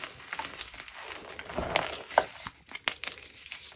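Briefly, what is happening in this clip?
Gym chalk mixed with cornstarch being crushed, in irregular bursts of dry crunching and crackling with a few sharp snaps.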